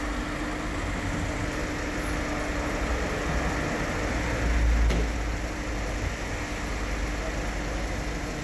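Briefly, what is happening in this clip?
Street traffic.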